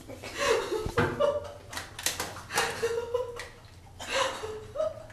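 Laughter and chuckling in bursts in a small tiled bathroom, over a low steady hum. A single sharp knock about a second in.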